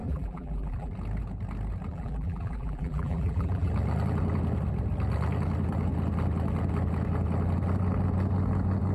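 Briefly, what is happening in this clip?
A Ford 302 V8 in an F150 running at the tailpipe during a cold-start warm-up, with thick vapour showing it is still cold.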